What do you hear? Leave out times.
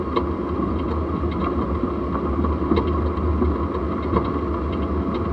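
Jeep on the move, heard from a camera mounted low at the front axle.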